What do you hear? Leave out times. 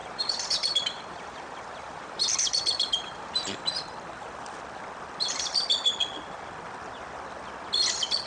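Bald eagle chittering calls.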